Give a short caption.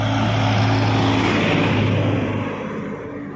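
A small tractor drives past.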